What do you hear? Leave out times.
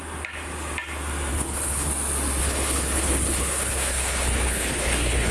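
A truck driving past on the road.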